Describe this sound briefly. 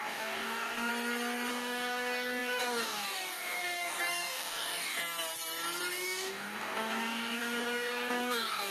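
Homemade wooden-bodied jointer planer running as a board is pushed over its cutter, with the rasp of the blades cutting wood.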